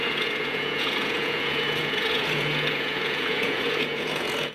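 Electric hand mixer running steadily with a high motor whine, its twin beaters churning set yogurt made from cream into butter. It switches off near the end.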